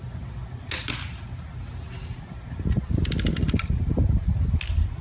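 Daisy Red Ryder spring-powered BB gun fired with a sharp crack about half a second in, a second, quieter click right after. About two and a half seconds in, the cocking lever is worked with a quick run of ratcheting clicks, and a single sharp snap comes near the end. Low wind rumble on the microphone throughout.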